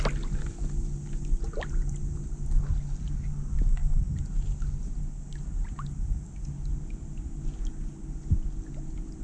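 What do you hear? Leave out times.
A redfish (red drum) being released by hand into shallow water beside a kayak: water sloshing.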